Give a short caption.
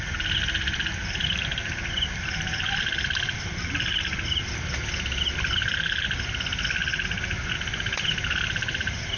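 Chorus of frogs croaking: overlapping bursts of rapid pulsed calls that rise and fall in loudness, over a steady high-pitched drone.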